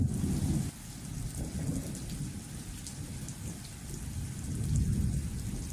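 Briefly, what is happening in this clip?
Steady rain with thunder rolling over it several times.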